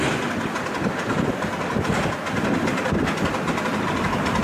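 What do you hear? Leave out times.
Miniature steam locomotive hauling loaded passenger cars slowly along the track.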